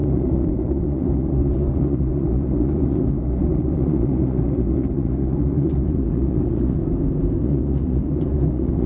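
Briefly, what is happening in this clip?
Jet airliner cabin noise in cruise: engine and airflow heard from a window seat as a steady, low drone.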